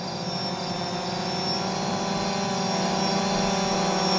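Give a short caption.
A quadcopter drone's rotors humming, a steady buzzing drone that grows steadily louder.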